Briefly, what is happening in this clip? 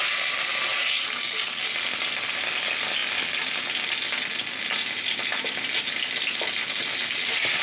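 Hilsa fish head frying in hot oil in a kadai.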